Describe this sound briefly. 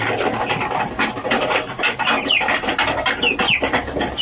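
A flock of domestic hens clucking and making short calls, with frequent small taps and clicks among them.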